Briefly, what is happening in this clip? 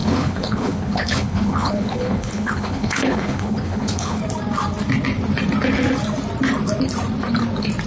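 Two people biting and chewing chocolate bars close to the microphone.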